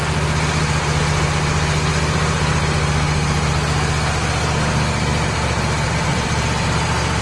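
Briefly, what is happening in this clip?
Wood-Mizer LT15 band sawmill's engine idling steadily with a low, even hum.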